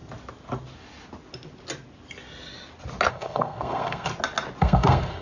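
Plastic housing of a small Hoover canister vacuum cleaner being handled and turned onto its side on a workbench: a few light clicks, then a run of knocks and scraping, with the loudest thump about five seconds in.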